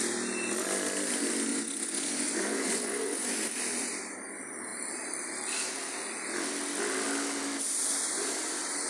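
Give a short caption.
Steady street traffic noise.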